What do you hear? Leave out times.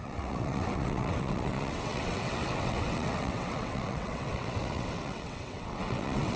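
Sea waves washing ashore.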